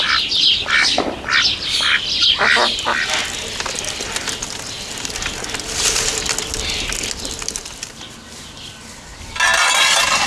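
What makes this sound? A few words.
rooster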